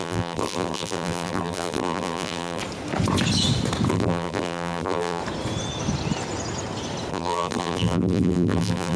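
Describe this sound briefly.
Tennis balls struck with racquets, sharp pops traded back and forth in rallies, with bounces on a hard court.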